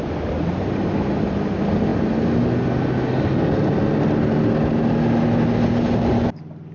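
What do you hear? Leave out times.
Bass boat's Mercury outboard running at speed with wind rushing over the microphone.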